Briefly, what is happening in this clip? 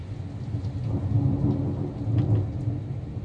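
Thunder rumbling over steady rain.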